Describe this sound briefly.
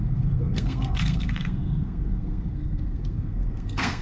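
Small, sharp clicks of pellets being pressed one at a time into the 16-shot rotary magazine of a blowback air pistol.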